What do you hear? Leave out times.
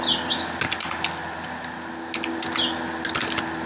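Computer keyboard typing in short bursts of a few keystrokes, with quiet pauses between the bursts.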